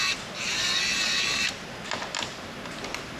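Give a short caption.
Kaiweets ES20 cordless electric screwdriver whining in short runs as it backs screws out.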